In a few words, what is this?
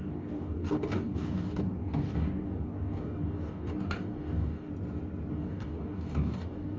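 wooden boards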